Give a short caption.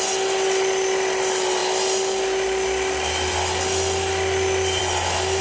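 Festool Kapex KS 120 sliding miter saw running at full speed with a steady whine.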